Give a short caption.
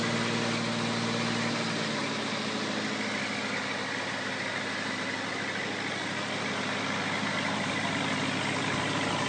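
Lincoln SA-200 Pipeliner engine-driven welder running steadily at idle.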